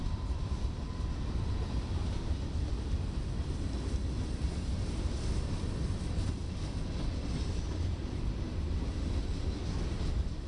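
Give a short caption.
Covered hopper cars of a freight train rolling slowly past, a steady rumble and clatter of steel wheels on the rails.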